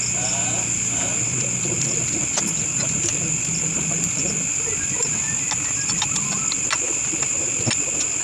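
Scattered light metal clicks and taps of hand tools and motorcycle engine parts being handled during assembly: five or six sharp clicks, the loudest near the end. Crickets chirr steadily underneath.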